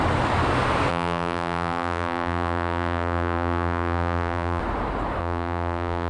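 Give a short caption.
Street traffic.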